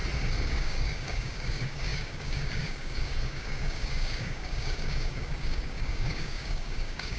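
Wind buffeting the microphone in a steady rumble over the hiss of a Hogsbak sled sliding downhill on snow.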